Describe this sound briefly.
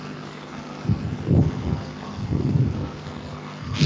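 Open microphone on a video call: a steady low electrical hum with several soft, muffled low thumps and two short sharp clicks.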